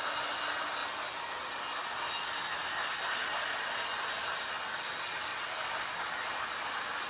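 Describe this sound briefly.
Homemade band sawmill's blade running through a large mahogany log: a steady, loud hiss and whine of the saw in the wood.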